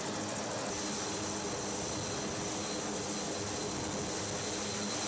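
The twin turboprop engines of a C-2A Greyhound carrier transport running on deck: a loud, steady drone with a thin, high whine over it.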